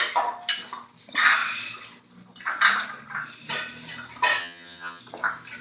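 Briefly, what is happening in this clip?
Stainless steel dog food bowls clinking and scraping on a tile floor as a group of small dogs eat from them, in irregular metallic clinks.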